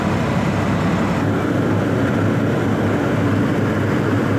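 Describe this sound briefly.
A tractor-driven rice huller husking paddy, running with a steady, loud mechanical din.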